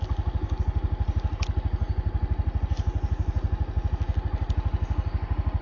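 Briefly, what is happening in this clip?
Honda motorcycle engine idling steadily, its firing pulses even throughout.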